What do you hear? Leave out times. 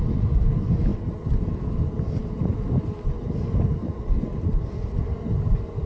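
Wind buffeting and rumbling on the microphone.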